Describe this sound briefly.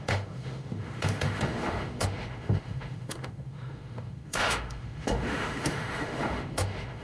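Mallet striking aluminum flashing folded over wood.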